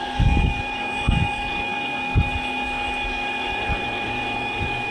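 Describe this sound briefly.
Steady high whine from the hydraulic pump of a radio-controlled scale Liebherr 944 excavator as it works its boom and bucket. Several dull low thumps are scattered through.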